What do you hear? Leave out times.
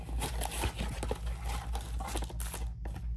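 Trading card packaging being handled and opened: a cardboard blaster box opened and its foil-wrapped packs crinkling in the hands.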